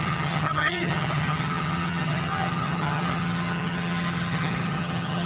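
John Deere 5105 tractor's three-cylinder diesel engine running steadily under load while pulling a harrow through ploughed soil. A man shouts briefly about half a second in.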